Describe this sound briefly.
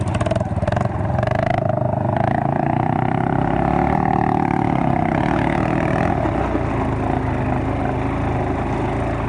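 Off-road engines: the quad's engine running under the rider as it is ridden along a dirt trail, revving up and easing off a couple of times, with a dirt bike's engine ahead. A few brief rushes of noise come over the engine sound.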